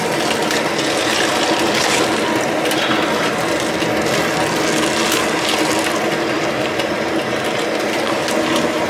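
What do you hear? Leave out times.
Hot, boiled-down maple sap poured from a stainless steel pan into a filter-lined funnel.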